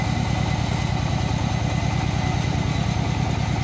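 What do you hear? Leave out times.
Homemade band sawmill running, its stationary engine running steadily with an even low pulse while the band blade cuts through a log.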